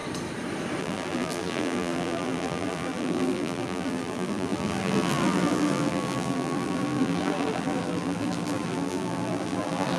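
A motor vehicle engine running with a steady low hum, growing louder about halfway through, over outdoor background noise.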